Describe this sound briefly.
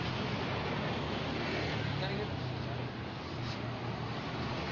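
Steady roadside traffic noise, with vehicle engines running.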